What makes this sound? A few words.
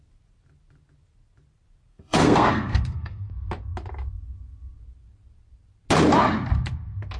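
pistol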